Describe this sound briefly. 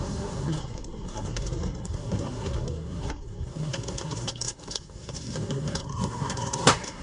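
Gunfire from inside a moving patrol car, with engine and road noise.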